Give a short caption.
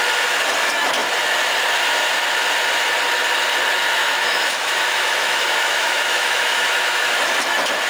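A 1981 Wickman 5/8-inch multi-spindle automatic screw machine, freshly rebuilt with new spindle bearings, running steadily: an even mechanical whir with several constant high tones, faint ticks and now and then a brief high whine.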